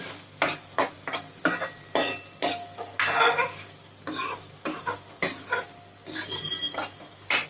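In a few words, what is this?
spoon in pan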